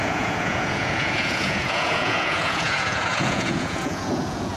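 Steady road and engine noise of a moving vehicle heard from inside its cabin, a continuous rumble with no distinct events.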